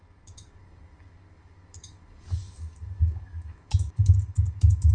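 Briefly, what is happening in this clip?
Typing on a computer keyboard.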